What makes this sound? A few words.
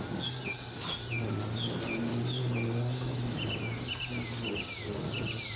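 bird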